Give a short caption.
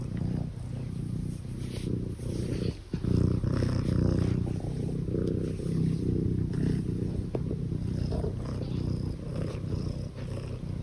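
Tabby cat purring steadily while being stroked.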